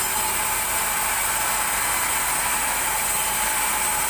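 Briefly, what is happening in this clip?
Large vertical band saw mill running loudly with a steady high whine while a thick timber slab is fed through the blade.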